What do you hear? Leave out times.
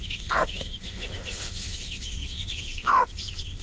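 A flock of twenty-day-old country chicken chicks peeping continuously in a high, dense chatter while pecking at the ground, with scattered short, sharp sounds lower down.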